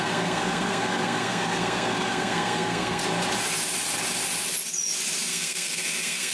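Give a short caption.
A motor or engine running steadily at one pitch.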